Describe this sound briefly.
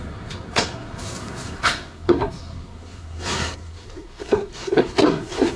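Plastic engine-bay trim and intake air duct on a BMW being handled and worked loose: scattered clicks and knocks with stretches of plastic scraping and rubbing.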